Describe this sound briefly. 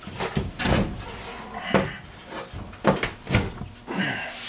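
Thin wooden panel knocking and bumping against a school bus's ceiling as it is pushed up into place.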